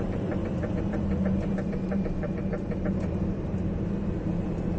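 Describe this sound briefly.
DAF CF410 truck's engine and road noise heard inside the cab: a steady low drone.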